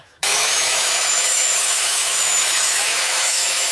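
Dexter Power compound miter saw switched on about half a second in, its motor and blade running steadily at full speed with a high whine.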